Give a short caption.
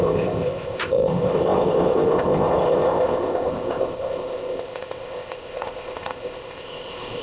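Scuba diver's breathing heard underwater through the camera.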